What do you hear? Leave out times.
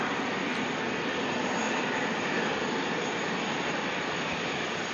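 Airbus A330 airliner's jet engines running at low taxi thrust, a steady rush with a faint high whine.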